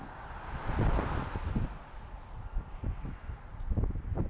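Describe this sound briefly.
A road vehicle passing close by.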